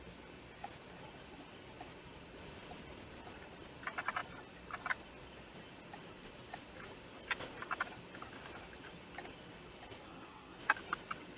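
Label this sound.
mouse and keyboard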